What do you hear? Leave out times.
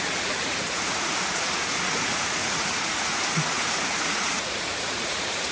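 Steady rush of a flowing stream.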